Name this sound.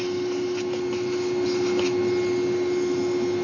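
air blower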